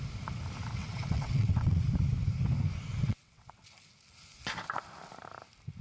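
Heavy wind rumble buffeting the camera's microphone over rough sea, cutting off abruptly about three and a half seconds in. After that it is much quieter, with a few short rustles and crunching knocks.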